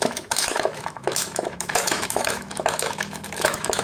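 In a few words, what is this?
plastic packaging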